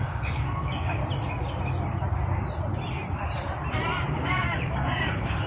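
Eurasian magpies calling: three harsh calls in quick succession in the second half, over faint scattered chirping of small birds.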